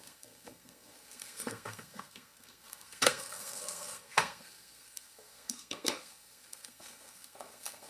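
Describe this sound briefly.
Screws and hand tools being picked up and set down while the inverter is screwed in place: scattered metallic clicks and clinks.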